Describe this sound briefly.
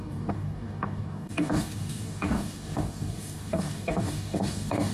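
Wooden spoon stirring chunks of marinated pork belly in a non-stick frying pan.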